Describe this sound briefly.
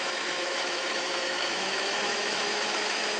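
Countertop blender running at high speed, grinding soaked almonds, dates and water into almond milk.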